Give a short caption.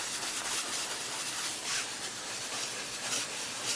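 Paintbrush scrubbed in quick, repeated strokes over a primed canvas, rubbing linseed oil into the surface, a dry scratchy rubbing.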